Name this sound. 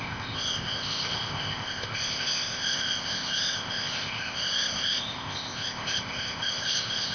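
bird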